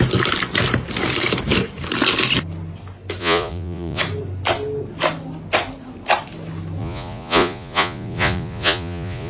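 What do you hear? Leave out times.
Slime being squished and kneaded by hand, giving rapid wet clicks and pops of trapped air.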